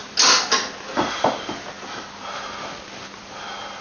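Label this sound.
grip handle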